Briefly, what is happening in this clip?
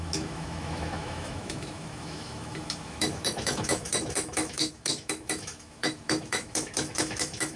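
Metal clicks and clinks from pliers working at a propeller hub on a steel shaft during assembly.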